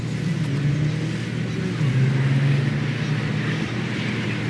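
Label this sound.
vehicle engine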